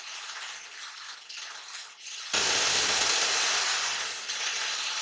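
Steel knife blade pressed against a spinning abrasive wheel on a motor-driven shaft: a steady hissing grind. It fades about two seconds in and comes back suddenly louder about half-way through.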